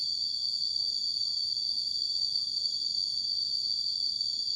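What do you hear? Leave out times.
Steady high-pitched chorus of insects in the forest at dusk, a continuous drone on several fixed pitches, with a few faint short chirps over it.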